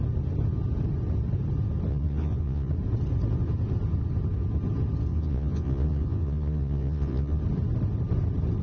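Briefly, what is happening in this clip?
Airliner cabin noise in flight: a loud, steady low rumble of the engines and rushing air, heard from inside the passenger cabin, with a faint steady whine above it.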